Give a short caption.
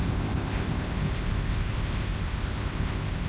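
2000 Mustang GT's 4.6-litre V8 breathing through new Thrush welded mufflers, heard from inside the cabin during a hard launch.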